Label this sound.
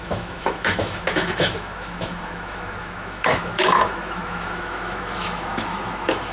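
cooking utensils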